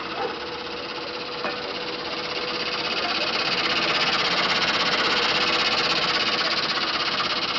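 Quinoa seed cleaning machine and gravity separator running: a steady hum with a fast rattling vibration, loud throughout. It grows louder about two and a half seconds in and eases again near the end.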